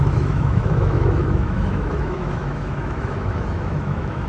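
Semi-truck diesel engine running steadily at low speed, a low even hum.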